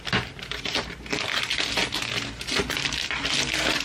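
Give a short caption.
Clear plastic wrapping crinkling and rustling while it is handled and pulled off, with many sharp clicks and crackles.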